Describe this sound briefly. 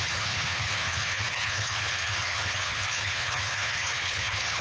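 OO gauge model freight train of yellow wagons running past on the track.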